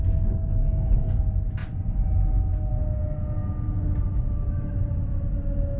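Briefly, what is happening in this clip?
ABe 4/12 'Saphir' electric railcar of the Wynental- und Suhrentalbahn running on track, heard from the driver's cab.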